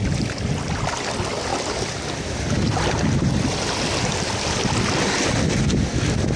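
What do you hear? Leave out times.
Wind buffeting the microphone, with small waves lapping and splashing against shoreline rocks.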